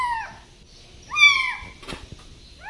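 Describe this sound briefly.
Young kittens mewing.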